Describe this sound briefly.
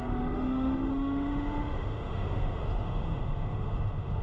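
Porsche Cayman's mid-mounted flat-six engine pulling hard, heard from inside the cabin.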